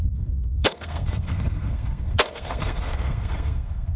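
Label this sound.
rifle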